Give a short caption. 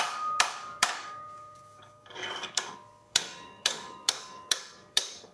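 Ball-peen hammer striking sheet metal clamped in a heavy bench vise, beating it over into a 90-degree bend. The metal rings with each blow.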